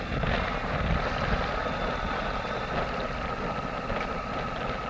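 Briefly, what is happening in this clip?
Sailboat's auxiliary engine running steadily under way.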